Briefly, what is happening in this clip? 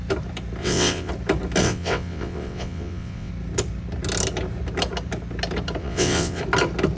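Socket ratchet clicking as a hood-hinge bolt is turned.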